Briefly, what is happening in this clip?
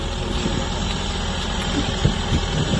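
Diesel engine of a long-reach excavator running steadily.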